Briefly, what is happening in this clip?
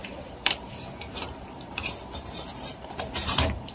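Metal ladle and fork clinking and scraping against a stainless steel pot of broth as the vegetables and beef shank are moved about: a scatter of light knocks and scrapes.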